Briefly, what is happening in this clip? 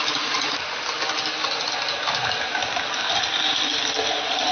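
N-scale model freight train running on its track: the small electric motor of the diesel locomotive whirring and the wagon wheels clicking over the rails.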